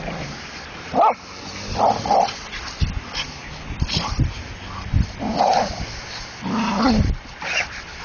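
Two dogs play-fighting, with a handful of short barks and yips scattered through, the sharpest about one and a half seconds in.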